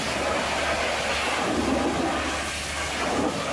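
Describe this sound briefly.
Hot high-pressure water jet spraying steadily against a truck trailer's steel chassis and mudguard, a continuous hissing spray with a low steady hum underneath.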